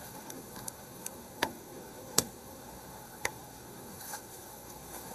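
A few faint, sharp plastic clicks and ticks, the loudest about two seconds in, from wiring harness connectors being handled and pushed into the sockets of a new airbag clock spring; otherwise near silence.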